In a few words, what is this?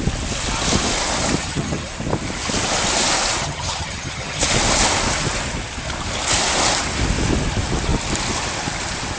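waves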